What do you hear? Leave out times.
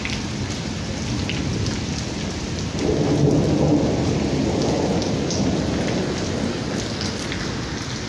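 Steady rain falling on wet ground and puddles, with scattered sharp ticks.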